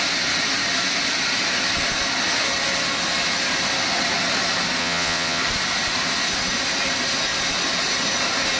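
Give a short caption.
Large band sawmill running, a steady loud machine noise from the saw's drive and blade.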